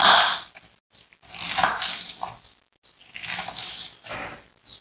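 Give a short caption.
Kitchen knife slicing through fresh strawberries onto a wooden cutting board: three crisp cuts, the first the loudest.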